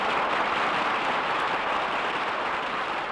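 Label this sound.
noise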